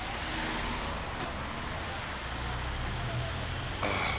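Road traffic with cars and a bus going by: a low engine rumble that swells a few seconds in, and a brief hiss near the end.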